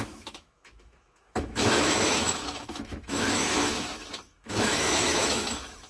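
Countertop blender run in short pulses, churning a full jug of thick beetroot, banana and pineapple smoothie. After a brief pause it starts about 1.4 s in and runs in three bursts, each with a short stop in between.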